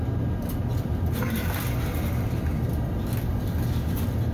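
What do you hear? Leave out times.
Steady low drone of an air handler running, with a few small clicks and a brief rustle of cat6 cable wires being pressed into a patch panel.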